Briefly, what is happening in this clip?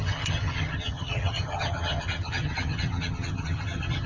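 American Bully puppy panting steadily.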